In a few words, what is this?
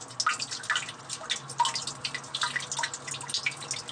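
trickling water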